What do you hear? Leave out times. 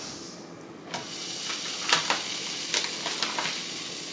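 Bacon strips sizzling in a hot frying pan.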